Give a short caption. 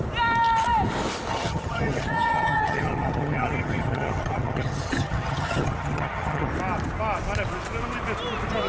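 Shouted calls from players on a youth football pitch, short raised voices carrying across the field over a steady outdoor noise bed.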